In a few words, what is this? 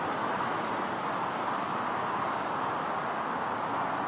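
traffic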